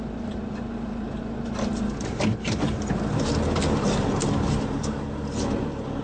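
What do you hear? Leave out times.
Motorhome engine running at low speed, heard from inside the cab, with scattered clicks and knocks as it rolls slowly over a rough dirt track.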